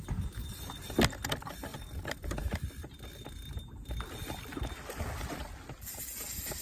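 Water lapping against a plastic kayak hull, with low wind rumble on the microphone and scattered knocks on the hull. The loudest knock comes about a second in. A brief high hiss follows a little past the middle.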